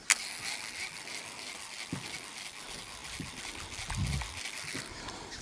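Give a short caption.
Scattered clicks and knocks from a small plastic fishing boat and the angler's tackle while a topwater lure is worked.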